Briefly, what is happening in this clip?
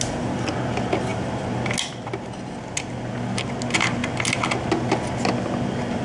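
Meopta Optineta's Metax leaf shutter being fired: a few sharp clicks.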